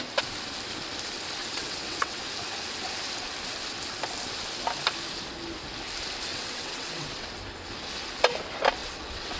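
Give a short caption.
Meat frying in a large iron wok over a wood fire, sizzling and stirred with a wooden spatula that scrapes and taps the pan.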